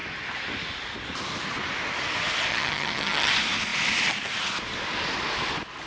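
Wind rumbling on the microphone, with the rising rush of a car passing on the road that swells for a few seconds; the sound drops off abruptly about five and a half seconds in.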